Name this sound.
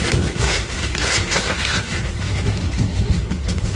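burning paper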